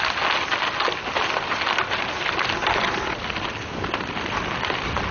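Mountain bike tyres rolling over a gravelly dirt trail as several riders pass close by: a steady crunching hiss with many small sharp clicks of grit and stones.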